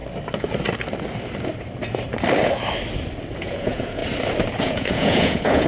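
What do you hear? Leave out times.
Rummaging through garbage bags and packaged items: plastic bags and blister packs rustling and crinkling.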